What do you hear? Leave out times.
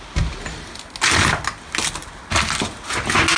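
Footsteps over debris on old wooden floorboards.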